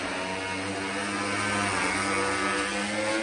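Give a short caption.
MotoGP racing motorcycle running at high revs on track.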